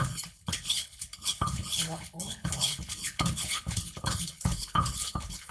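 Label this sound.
mortar and pestle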